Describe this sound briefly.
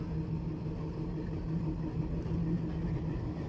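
Passenger train of Indian Railways sleeper coaches running past: a steady rolling rumble of wheels on the rails with a steady low hum underneath.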